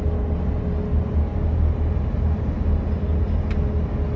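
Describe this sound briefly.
Harbour tugboat's diesel engines running steadily.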